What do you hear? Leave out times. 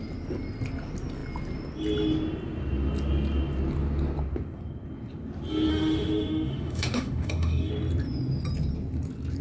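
Eating by hand from a plate of rice and curry, with a metal spoon clinking against the glass curry bowl. There are a couple of sharp clinks.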